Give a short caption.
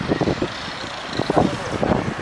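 Roadside street traffic with vehicles going by, in uneven surges with knocks and rumble from a handheld microphone, and indistinct voices in the background.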